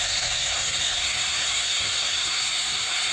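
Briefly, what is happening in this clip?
Zipline trolley pulleys running along the steel cable.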